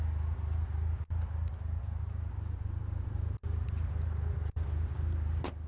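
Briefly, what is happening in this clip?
Chrysler PT Cruiser GT's 2.4-litre turbocharged four-cylinder engine idling with a steady low hum.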